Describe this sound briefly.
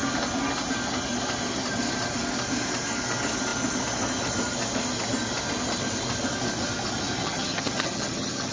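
A 30-ton railway steam crane hissing steadily as steam escapes from it, with a low steady rumble of rail wheels as it travels slowly along the track.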